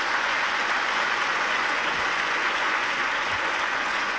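Audience applauding steadily, the clapping at full strength throughout.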